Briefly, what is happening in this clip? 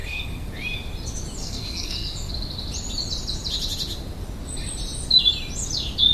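Several songbirds singing at once, with overlapping trills, rattling phrases and short whistled notes, over a faint steady hiss.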